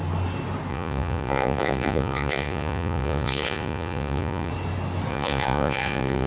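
Clusters of sharp clicks and clacks of kitchenware over a low steady hum: a glass food container's snap-lock lid being clipped shut, then dishes knocking together in a sink as they are scrubbed with a sponge.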